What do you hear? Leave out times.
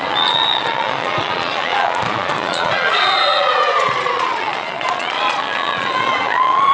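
Volleyball match in a large, echoing hall: players' and spectators' shouts and cheers, volleyball hits and sneaker squeaks on the court, and several short, high referee whistles from the courts.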